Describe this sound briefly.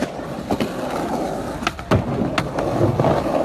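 Skateboard wheels rolling on concrete and the board scraping along a ledge, with sharp clacks of the tail popping and the board landing. The sound breaks off abruptly a couple of times as one clip cuts to the next.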